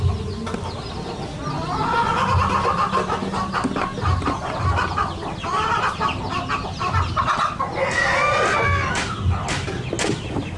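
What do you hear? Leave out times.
Live chickens clucking in several bursts.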